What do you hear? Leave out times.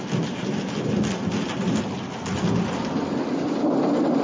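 Thunder rumbling over steady rain.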